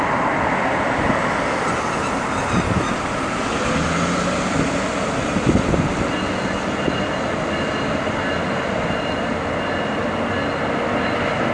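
Stadler GTW 2/6 diesel multiple unit light-rail train pulling away on street track, its diesel engine and wheels running steadily, with a couple of clicks from the wheels over the rails around the middle. A faint high steady whine comes in about halfway through.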